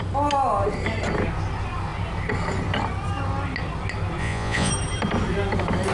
Fu-Ming-Zhai 福鳴齋工藝社 - Customer testing the drumstick
Customer testing the drumstick in the traditional instrument store.
Tainan City, Taiwan